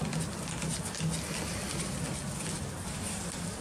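Scattered light clicks and rubbing of gloved hands threading a metal male JIC hose fitting into a female JIC fitting by hand, over a faint steady room hum.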